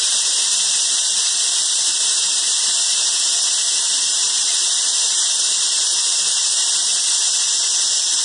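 Viraj pressure cooker whistling: a loud, steady hiss of steam venting under the whistle weight, the sign that pressure has built up inside. It is one of the whistles counted to time the cooking.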